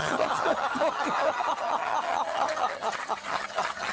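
Audience and panel laughing loudly together in many overlapping voices, with clapping starting to join in near the end.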